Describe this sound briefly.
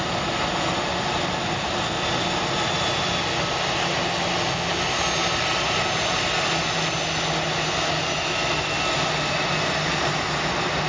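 Airbus A320 airliner's jet engines running steadily at low power as it taxis, a constant noise with a thin high whine.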